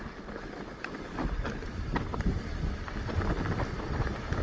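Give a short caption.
Mountain bike descending a dirt and gravel trail at speed: tyres rumbling and crunching over the ground, with knocks and rattles over bumps and wind buffeting the microphone.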